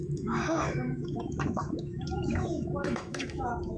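A person drinking water: gulping and swallowing, with a few sharp clicks just after three seconds in.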